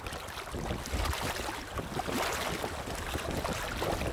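Gusty wind buffeting the microphone over choppy lake water slapping against a floating dock.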